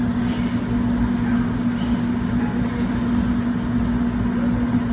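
Steady low background hum with one constant tone and low rumble, unchanging throughout; no distinct events.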